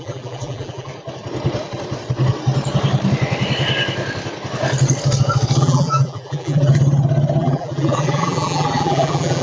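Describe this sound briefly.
Motorcycle engine running as the bike rides off slowly, its low, rapidly pulsing hum rising and falling with the throttle.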